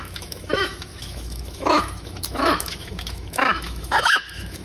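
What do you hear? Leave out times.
Blue-and-yellow macaws calling: a series of short, loud squawks at irregular intervals, about a dozen in all.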